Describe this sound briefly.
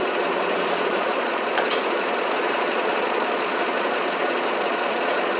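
A steady mechanical running noise throughout, with a few sharp clicks and taps as a photo-eye light sensor and its wiring are handled.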